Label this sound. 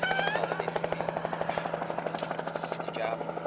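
helicopter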